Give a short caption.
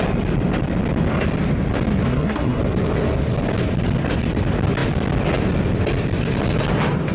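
Norfolk Southern freight train's covered hoppers and tank cars rolling past close by: a steady rumble of steel wheels on rail.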